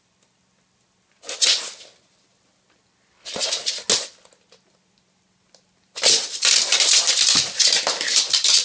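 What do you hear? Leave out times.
A springer spaniel 'talking'.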